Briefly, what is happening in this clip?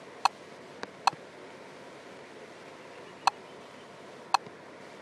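Sharp taps on a touchscreen, six of them spaced unevenly, two much fainter than the rest, over a steady hiss.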